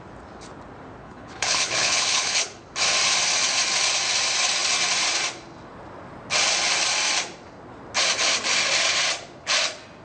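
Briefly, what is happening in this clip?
Mechanical ratcheting from the hoist-and-strap lifting rig, in six separate bursts.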